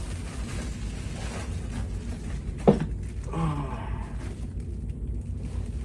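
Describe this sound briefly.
Plastic bag and paper wrapping crinkling and rustling as a parcel is unwrapped by hand.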